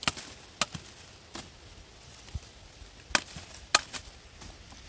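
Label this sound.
machete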